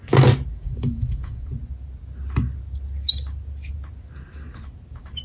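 Small handling sounds at a fly-tying vise: one sharp knock under half a second in, a few faint taps, and a brief high chirp of a click near the middle, over a faint low hum.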